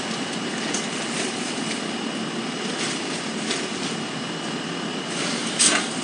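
A steady low mechanical hum with a faint high tone, with scattered rustles and light knocks of garden supplies being handled and moved, the loudest about five and a half seconds in.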